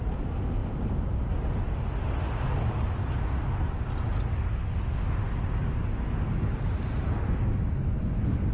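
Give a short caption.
Car driving along city streets: a steady low rumble of road and wind noise.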